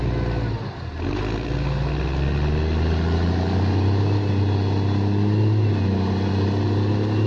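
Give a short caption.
New Holland TS6.125 tractor's four-cylinder diesel engine working under load while pulling a disc plough.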